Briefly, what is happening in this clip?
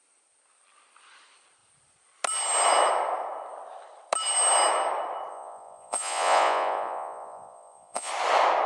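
A pistol slide is racked with a couple of clicks.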